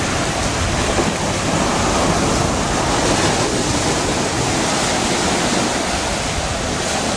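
Ocean surf breaking and washing in a steady rush, with wind rumbling on the microphone.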